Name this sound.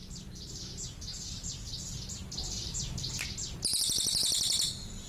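crested shrikejay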